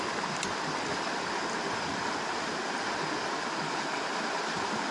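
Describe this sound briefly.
A creek running full, a steady rush of flowing water.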